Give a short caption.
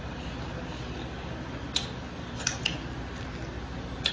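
Sushi being chewed close to the microphone: a handful of sharp, wet mouth clicks and smacks, scattered irregularly over a steady low room hum.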